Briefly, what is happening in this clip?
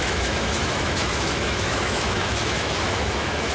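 A freight train of hopper cars rolling past, its wheels on the rails making a steady, loud, low noise.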